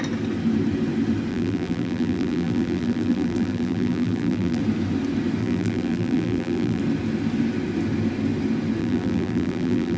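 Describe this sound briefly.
Steady low whirring hum of a kitchen fan.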